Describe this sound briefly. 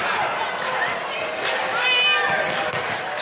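Gym crowd talking and calling out over basketballs bouncing on a hardwood court, with many short knocks and thuds.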